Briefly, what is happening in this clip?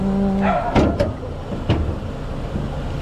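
A Renault Duster Oroch engine idling steadily.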